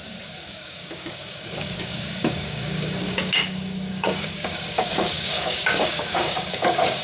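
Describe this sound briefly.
A spatula scraping and knocking against an aluminium pressure cooker as a spiced onion-tomato masala is stirred while it fries, over a steady sizzle.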